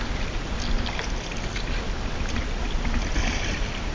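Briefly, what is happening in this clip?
Canoe paddle strokes in still swamp water.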